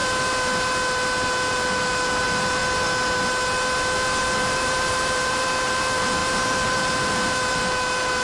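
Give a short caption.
Electric motor and two-blade propeller of a small RC flying wing whining at a steady pitch over rushing air, recorded by a camera mounted on the wing.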